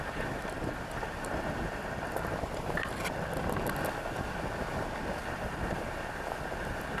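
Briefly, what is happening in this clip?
Dogsled moving along a packed snow trail: steady hiss of the runners over the snow, mixed with wind on the microphone.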